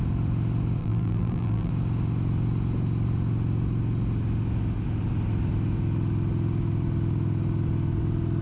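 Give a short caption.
1996 Harley-Davidson XLH883 Sportster's air-cooled 883 cc Evolution V-twin running at a steady cruise on the road, its engine note holding even throughout.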